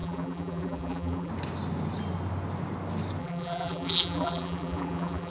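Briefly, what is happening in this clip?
A lone house sparrow chirping.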